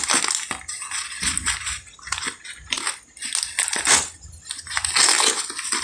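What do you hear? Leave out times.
Newspaper and tissue-paper wrapping crinkling and rustling as it is handled and pulled off potted plants, with a few sharp crackles.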